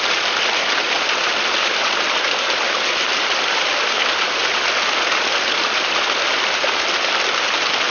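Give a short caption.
Small waterfall falling down a bank, a steady, unchanging splash and hiss of running water.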